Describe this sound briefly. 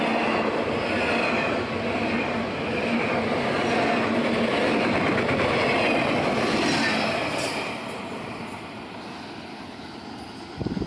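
Double-stack intermodal freight train rolling past close by: a loud, steady rumble and clatter of steel wheels on rail.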